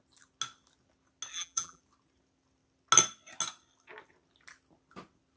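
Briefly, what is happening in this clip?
Close-miked chewing of kwek kwek, battered quail eggs.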